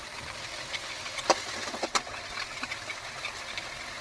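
A steel spatula scraping and knocking against a pan as turmeric and coriander powder are stirred into masala paste frying in oil, with a steady sizzle under it. Sharp clicks of the spatula hitting the pan stand out about one and a half and two seconds in.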